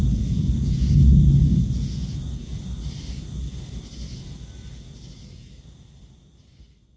Sound effects > Natural elements and explosions
THUN-Samsung Galaxy Smartphone, MCU Thunder, Rumble, Short, Bugs Nicholas Judy TDC
A short thunder rumble with bugs.
bugs, Phone-recording, rumble, short, thunder